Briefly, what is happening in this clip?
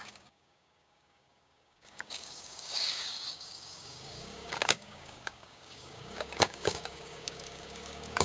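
Car tyre crushing plastic jars of gel beads: a run of separate crunches and cracks as the containers break and burst under the wheel.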